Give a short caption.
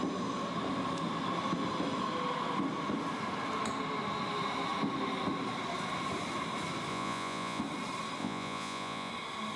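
S-Bahn electric multiple unit arriving at a platform.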